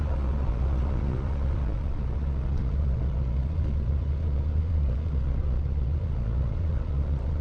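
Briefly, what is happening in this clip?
Robin DR400 light aircraft's piston engine and propeller running steadily while the plane moves on the ground, heard inside the cockpit.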